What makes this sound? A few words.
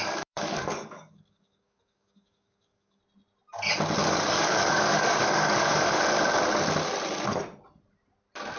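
sewing machine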